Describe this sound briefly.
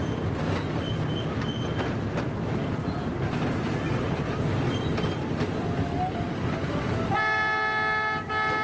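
Miniature diesel train rolling along its track, a steady rumble with faint high squeaks now and then.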